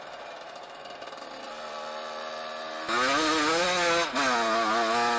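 1996 Yamaha YZ125 single-cylinder two-stroke dirt-bike engine, low and off the throttle for about three seconds. Then the throttle is snapped open and the engine revs hard with a wavering pitch for about two and a half seconds, with a brief break in the middle, before it drops back off the throttle.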